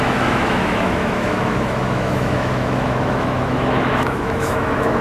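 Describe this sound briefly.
Crude oil tanker's engine hum as it passes close.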